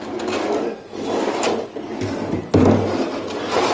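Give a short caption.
Hollow plastic Little Tikes toy gas pump being pushed and tipped across a tile floor, scraping and knocking.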